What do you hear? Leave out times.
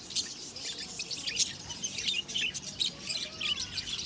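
A crowded cage of budgerigars chirping and chattering, many birds at once in a dense, continuous twitter.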